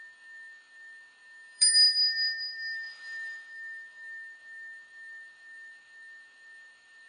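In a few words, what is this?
bell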